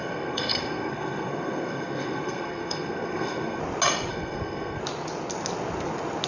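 Metal cutlery clinking against a ceramic plate, with a few light clinks and one sharp, louder clink about three and a half seconds in. Small ticks follow near the end, over a steady room hiss.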